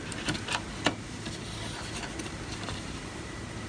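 Light clicks and taps as a RAM module (DIMM) is handled and pressed down into a memory slot on a Power Mac G4 Cube's board, several in the first second or so, then a faint steady low hum.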